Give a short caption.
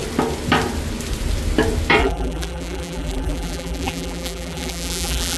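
Rice sizzling on the steel plate of a Blackstone flat-top griddle while a wooden spatula chops and scrapes it, the spatula's edge striking the griddle in runs of sharp taps.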